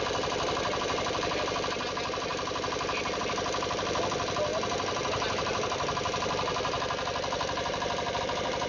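A small single-cylinder air-cooled diesel engine running steadily, with a rapid, even knocking beat.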